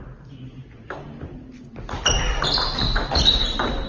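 Table tennis rally: the ball clicking sharply off bats and table, a few light taps at first, then a quick run of hits from about two seconds in, with short high squeaks of players' shoes on the sports-hall floor.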